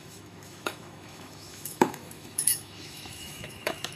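Four scattered clinks of a glass spice jar against a stainless-steel mixing bowl as spice powder is tipped in, the loudest about two seconds in.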